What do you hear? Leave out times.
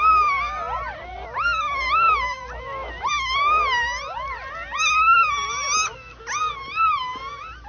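A litter of newborn puppies crying and squealing, several at once.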